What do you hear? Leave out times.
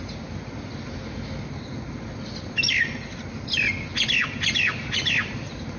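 A starling (jalak) calling.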